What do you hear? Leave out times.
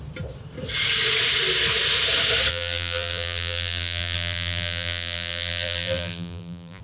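Kitchen tap running into a watering can.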